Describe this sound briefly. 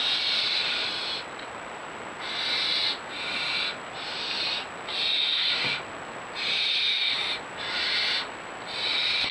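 Barn owls calling from the nest box.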